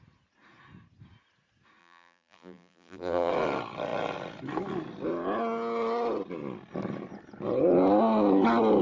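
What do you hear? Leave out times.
Tigers growling and roaring while fighting, locked together biting at each other.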